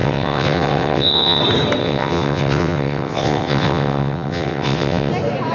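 A volleyball bounced several times on a hard gym floor, with one short whistle blast about half a second in and indistinct voices echoing around the gymnasium.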